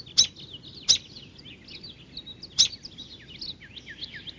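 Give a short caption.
Songbirds calling: a steady run of sharp, high chirps, with fast trills at times.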